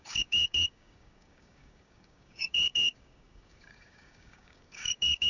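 Storm Whistle safety whistle blown in three bursts of three short, very loud, high-pitched blasts, the bursts about two and a half seconds apart.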